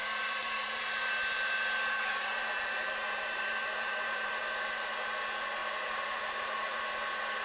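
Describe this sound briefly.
Electric heat gun blowing steadily, a fan whine over rushing air, as it heats heat-shrink tubing over wire connectors.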